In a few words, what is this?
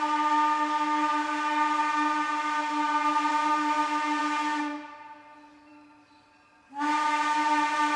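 steam whistle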